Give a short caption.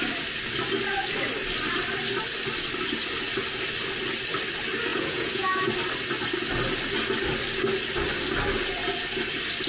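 Bathroom sink tap running steadily during face washing.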